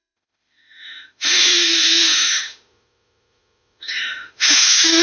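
A person blowing their nose hard into a handkerchief twice, each blow a second or so long with a honking pitch and preceded by a short quick intake of breath.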